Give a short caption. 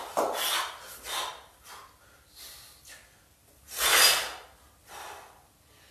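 A kettlebell lifter breathing hard during a set of double half-snatches.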